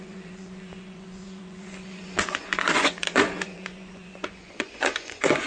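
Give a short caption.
Plastic CD jewel case being picked up and turned over on a wooden table.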